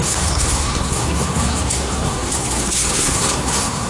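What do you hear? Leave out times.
Dry leaf litter and twigs crackling and rustling under a small terrier's paws as a Ratonero Bodeguero Andaluz moves and sniffs along the ground.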